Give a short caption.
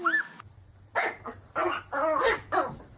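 A black puppy gives a few short, high, gliding whines.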